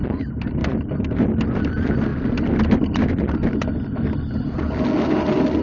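Roller coaster train running along its steel track: a loud rumble and wind noise with rapid clattering and rattling from the wheels and cars.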